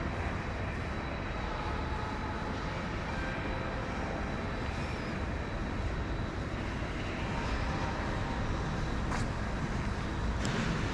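Steady low background rumble, with a couple of faint clicks near the end.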